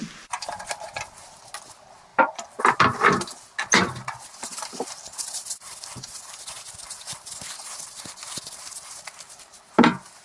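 Metal vice parts knocking a few times on a wooden workbench, then a solvent-soaked rag rubbing over the metal to degrease it, and one loud knock near the end as the vice body is moved.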